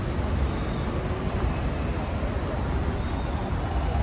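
Street traffic: cars and a van driving past close by, a steady rumble of engines and tyres on the road.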